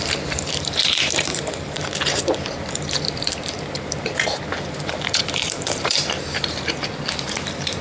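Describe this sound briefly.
Close-miked mukbang eating sounds: wet chewing, lip smacks and irregular crunchy clicks as a man eats mud crab, tiger prawn and rice by hand.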